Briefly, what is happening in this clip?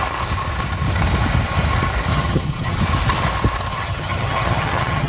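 Wind rumbling on the microphone during a downhill run on groomed snow, with the hiss and scrape of edges sliding and turning on the snow. It grows gradually louder as speed builds, with a few sharper swishes on the turns.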